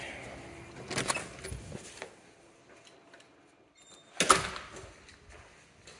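A glass-paned exterior door's handle and latch clicking and rattling as the door is opened, about a second in. About four and a half seconds in comes a single loud knock as the door is shut, the loudest sound.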